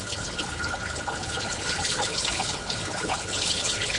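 Chicken in lemon masala sizzling and simmering in a covered pan, a steady hiss with small scattered crackles.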